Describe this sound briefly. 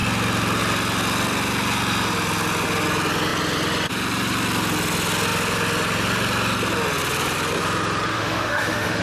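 Riding lawn mower's small engine running steadily under load as the mower is driven through mud, its speed dipping and recovering several times.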